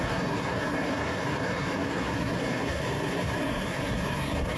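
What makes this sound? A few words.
river rapids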